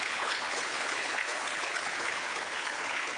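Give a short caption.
Audience applauding.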